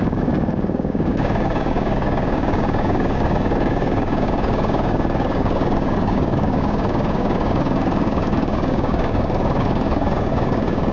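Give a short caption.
Helicopter in flight, its rotor and engine running steadily, heard from inside the cabin as a loud, unbroken rumble with a steady high whine over it.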